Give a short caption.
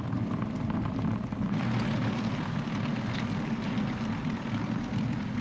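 Wind buffeting the microphone of a bicycle-mounted camera while riding uphill, a steady low rush.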